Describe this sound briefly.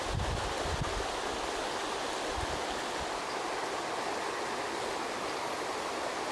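River water flowing and rippling past the bank, a steady rush.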